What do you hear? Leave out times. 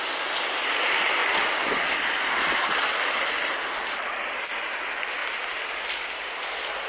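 Road traffic passing close by.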